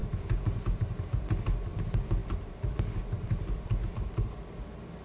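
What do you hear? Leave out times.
Typing on a computer keyboard.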